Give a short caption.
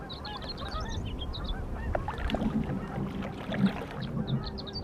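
A flock of birds calling, with many short calls overlapping and clusters of higher chirps.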